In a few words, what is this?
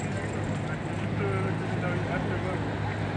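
street crowd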